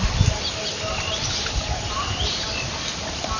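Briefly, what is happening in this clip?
Small birds chirping in short, scattered high calls.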